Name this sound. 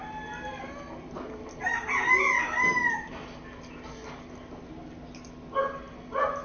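rooster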